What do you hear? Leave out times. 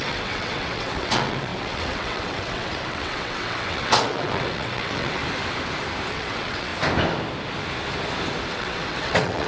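Metra Electric commuter train running past: a steady rumble and hiss.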